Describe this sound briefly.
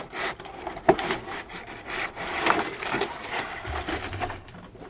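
Cardboard box and plastic packaging being handled.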